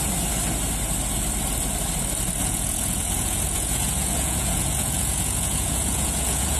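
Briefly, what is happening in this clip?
Combine harvester working in standing wheat.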